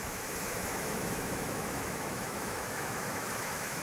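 Small ocean waves breaking and washing up the sand at the water's edge: a steady rushing hiss that swells through the middle and eases near the end.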